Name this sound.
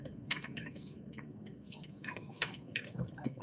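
clicks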